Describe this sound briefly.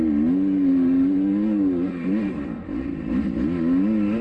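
2021 Kawasaki KX250X dirt bike's 250 cc four-stroke single-cylinder engine running hard under a rider, its pitch climbing and falling again and again as the throttle is worked and gears change through corners and straights.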